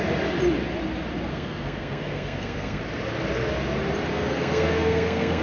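Bus engine running, heard from inside the passenger cabin over road noise. It grows louder about three and a half seconds in, with a whine that rises and falls.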